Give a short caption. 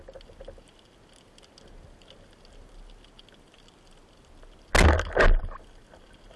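Underwater sound on a speargun-mounted camera: faint crackling ticks over a low hiss.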